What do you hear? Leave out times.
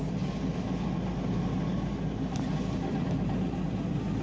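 Diesel engine of a Komatsu D85SS crawler bulldozer running as it drives close past, over the steady running of a Hitachi hydraulic excavator.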